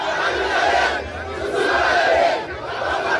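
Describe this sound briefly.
Large crowd shouting and cheering, many voices at once, loud and without a break.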